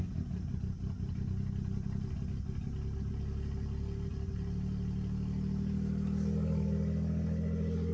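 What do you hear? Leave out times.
Suzuki Cappuccino's three-cylinder turbo engine being started with carburetor cleaner still in the freshly cleaned throttle body.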